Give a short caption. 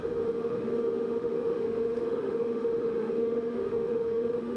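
Deve-Schindler telescopic hydraulic elevator running: a steady, loud hum from the hydraulic pump and motor, heard from inside the moving car. A few light clicks sound over the hum.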